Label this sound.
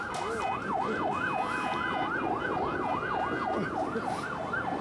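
siren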